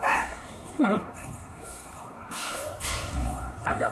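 Two short yelp-like vocal calls, each falling in pitch, near the start and about half a second in. Then a person slurps up a mouthful of instant noodles.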